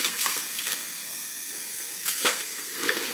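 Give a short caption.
A few soft scrapes and taps of a spoon spreading basil pesto over a flatbread pizza base, over a steady hiss.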